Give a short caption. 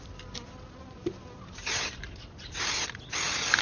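Aerosol spray-paint can hissing in several short bursts as a PVC pipe lamp body is sprayed.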